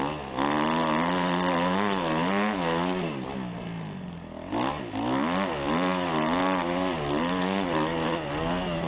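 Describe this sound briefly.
Kawasaki KX 250F four-stroke single-cylinder motocross engine being ridden hard, revving up and dropping back again and again as the throttle is worked.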